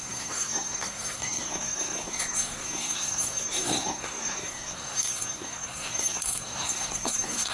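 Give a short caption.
Bulldog and pug puppies playing.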